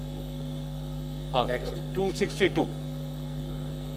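Steady electrical mains hum on the audio feed, a low buzz with its overtones. A brief stretch of indistinct, untranscribed speech comes about a second and a half to three seconds in.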